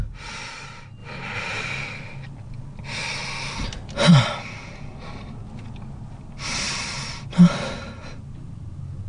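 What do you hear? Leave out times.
A young man crying: long, shaky breaths in and out, broken by a few short sobs that drop in pitch.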